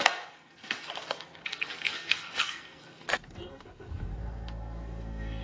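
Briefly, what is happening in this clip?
Plastic packaging crinkling and rustling, with several sharp clicks.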